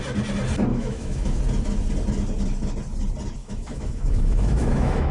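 A car engine running, getting louder about four seconds in.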